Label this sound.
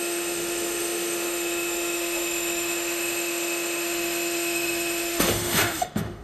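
drill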